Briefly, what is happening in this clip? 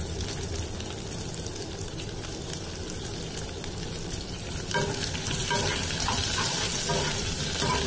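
Sliced onions and green chillies sizzling in hot ghee and oil in a small nonstick saucepan.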